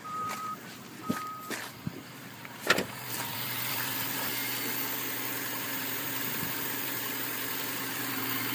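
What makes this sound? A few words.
car engine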